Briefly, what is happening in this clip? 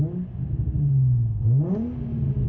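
Infiniti G35's VQ35DE 3.5-litre V6 idling.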